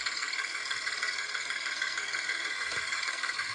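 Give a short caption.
Sound card in an Accucraft Baguley model diesel locomotive playing a diesel engine idling with a fast, even rattle through its small speaker.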